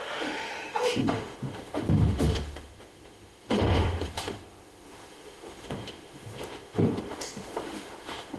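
Four heavy thuds at uneven intervals, each dying away quickly; the loudest comes just before the four-second mark.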